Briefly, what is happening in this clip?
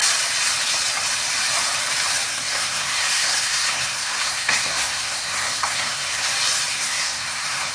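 Boneless marinated chicken sizzling in oil in a kadai over a low flame, with a wooden spatula stirring and scraping the pieces.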